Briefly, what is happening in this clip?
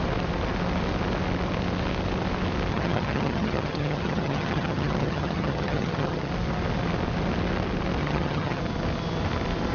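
DJI Phantom quadcopter's motors and propellers whining steadily over a rush of wind noise, heard from the camera carried on the drone.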